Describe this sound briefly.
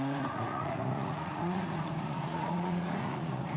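Several bilcross race cars' engines revving hard, their notes overlapping and rising and falling as the cars accelerate, lift and change gear.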